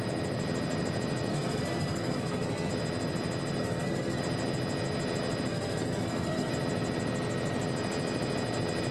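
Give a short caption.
Helicopter in cruising flight heard from inside the cabin: a steady engine and rotor drone with a thin high whine over it, unchanging throughout.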